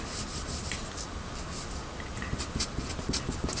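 Steady background hiss with a few faint, scattered ticks during a pause in speech.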